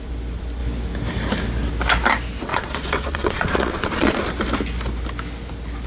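Small plastic clicks and taps from a rocker power switch and its wires being handled against a robot vacuum's plastic housing, a scatter of them over a couple of seconds with the sharpest click about three and a half seconds in.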